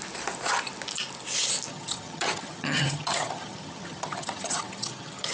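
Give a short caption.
Close-up chewing of a mouthful of breaded pork cutlet curry: irregular crunches of the breading and wet mouth sounds.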